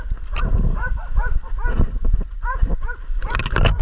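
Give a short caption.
Hunting dogs barking steadily and repeatedly, baying at a wild boar.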